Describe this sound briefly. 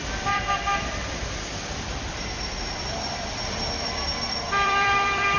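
Horns honking in city traffic over steady rumble and wind on the microphone.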